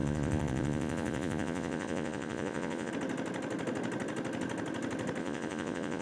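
Rice combine harvester, a DC688Q fitted with a DC95 engine, running steadily as it cuts through standing rice: a fast, even mechanical clatter over a steady engine hum.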